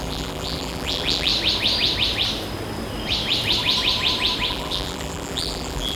水上, 桃米里, Puli Township - in the woods
Birds singing, in the woods
Zoom H2n MS+ XY